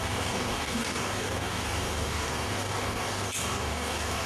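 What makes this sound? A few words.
ambient hum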